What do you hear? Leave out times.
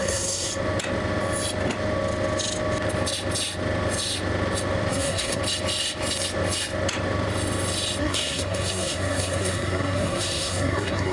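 A long metal turning tool scraping plaster off a mould spinning on a turning wheel, in rough scraping spells over the wheel's steady motor hum.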